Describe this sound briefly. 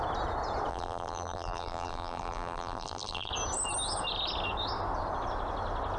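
A dawn chorus of many small birds singing and calling at once.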